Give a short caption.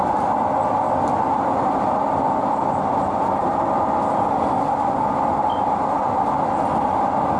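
LRT Jabodebek electric light-rail train running along an elevated track, heard from inside the driver's cab: steady rolling noise of wheels on rails.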